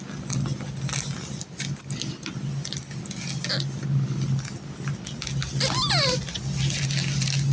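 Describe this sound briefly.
Newborn kittens giving a few faint, short squeaky mews while nursing.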